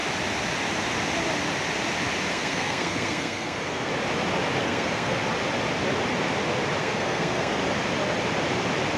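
Steady rushing of a mountain stream in flash flood, fast muddy floodwater running high.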